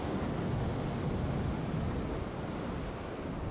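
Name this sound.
ocean waves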